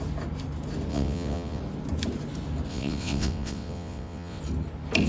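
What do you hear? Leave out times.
Scattered clicks, taps and rubbing of hard objects being handled, over a steady low hum.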